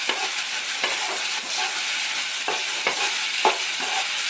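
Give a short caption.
Food frying and sizzling in an aluminium pan on a gas stove, a steady hiss.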